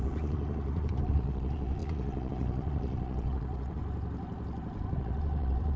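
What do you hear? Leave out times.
A boat motor running steadily, with a constant low drone throughout.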